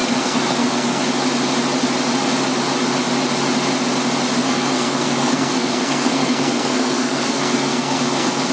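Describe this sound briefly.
Engine-generator set of a 200 kW gasification power plant, a large inline multi-cylinder engine driving a generator, running steadily at constant speed. It gives a loud, even engine sound with a steady low hum.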